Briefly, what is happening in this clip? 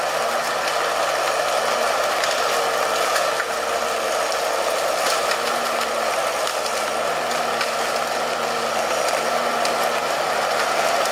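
Valmet 840.3 forwarder's diesel engine running steadily as the loaded machine drives slowly on its tracked bogies.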